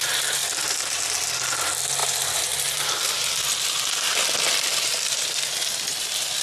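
Bacon, a beef burger patty and a hash brown sizzling on an electric hot plate: a steady fizz with many fine crackles.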